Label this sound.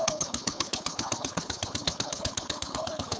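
diesel engine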